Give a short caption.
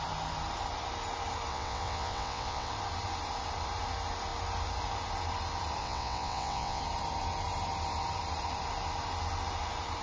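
Small handheld hair dryer running steadily as it blows on a long-haired cat's fur, a constant hiss with a faint motor hum.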